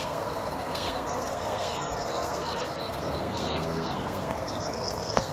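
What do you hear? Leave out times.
Meadow ambience: small birds chirping and trilling in short phrases over a steady background hiss.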